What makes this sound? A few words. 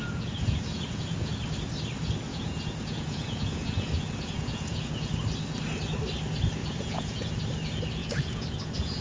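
bird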